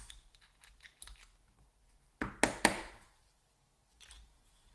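Small metal and plastic alternator parts being handled and fitted by hand: scattered light clicks and taps, with a cluster of about three sharp clicks about two and a half seconds in.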